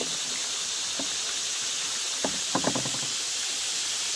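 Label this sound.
cicada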